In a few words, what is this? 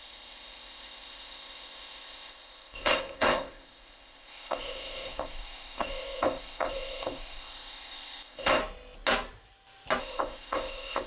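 servo motor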